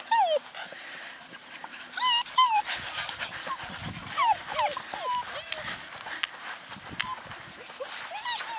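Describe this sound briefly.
Several Bohemian Shepherd (Chodský pes) puppies squeaking as they play together, many short high-pitched calls scattered throughout, over rustling and scuffling in the grass.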